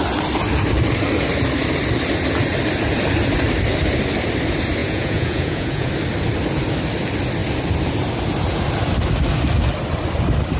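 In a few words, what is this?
waterfall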